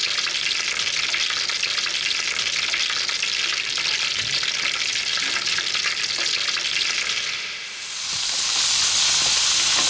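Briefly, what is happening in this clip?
Chicken pieces deep-frying in hot oil.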